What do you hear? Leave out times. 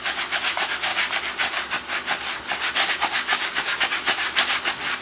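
Hands being scrubbed hard, skin rubbed with fast, steady back-and-forth rasping strokes.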